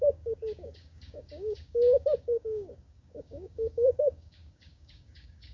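Laughing dove cooing: repeated bubbling phrases of low notes that rise and fall, stopping about four seconds in. A smaller bird gives a fast run of short high notes twice, about half a second in and near the end.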